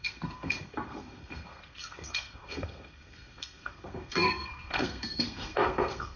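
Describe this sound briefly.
Tableware clinking during a meal: chopsticks and spoons tapping against ceramic bowls and a frying pan.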